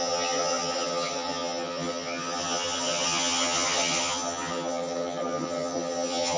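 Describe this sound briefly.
Steady mechanical hum holding several fixed tones.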